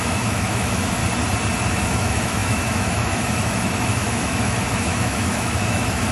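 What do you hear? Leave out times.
Steady rushing noise from a gas stove with a pot of soup at a rolling boil.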